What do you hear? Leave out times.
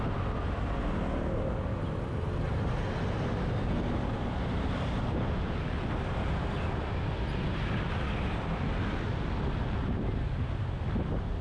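Wind buffeting the microphone on a moving motorbike, over steady road and traffic noise.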